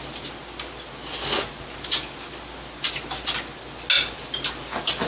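Spoon and chopsticks clicking against a glass bowl and dishes while eating. There are a few scattered clicks, one sharp clink about four seconds in, then a quick run of small ticks near the end.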